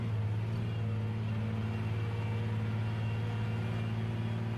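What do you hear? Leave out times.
Heavy truck's engine running steadily while driving, heard from inside the cab.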